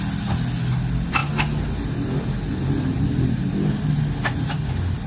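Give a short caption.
Construction machinery engine running steadily.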